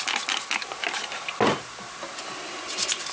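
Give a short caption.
Small clicks and taps of plastic coffee-machine brew-group parts being handled and sprayed with a trigger spray bottle of cleaning chemical over a tub of water.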